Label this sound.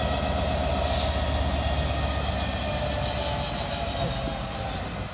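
diesel locomotive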